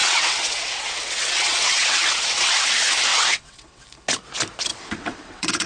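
Foley skiing sound: a red scouring pad rubbed in sweeps across a blue fabric sheet, a rushing scrape like skis on snow. It stops suddenly past the halfway mark; a few clicks follow, then a fast, even wooden rattle starts about a second before the end.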